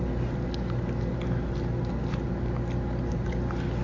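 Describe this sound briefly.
A toddler biting and chewing juicy orange wedges close to the microphone: small wet clicks and smacks.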